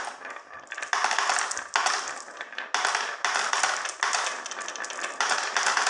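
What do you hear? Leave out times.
Marbles rolling down the winding grooves of a HABA wooden marble-run slope.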